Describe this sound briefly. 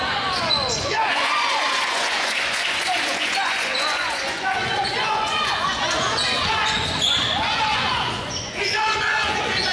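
A basketball dribbled on a hardwood gym floor, with players' and spectators' voices echoing around the large hall.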